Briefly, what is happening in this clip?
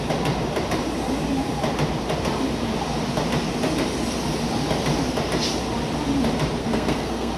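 Steady running noise of N700 series Shinkansen trains at a station platform, with a constant low hum throughout.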